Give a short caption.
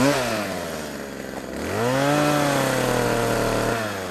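Two-stroke gas chainsaw idling quietly.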